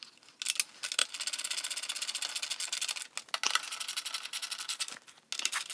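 Ratcheting screwdriver clicking rapidly as it drives the bolts of an engine's recoil starter cover, in two long runs with a few separate metal clacks between them.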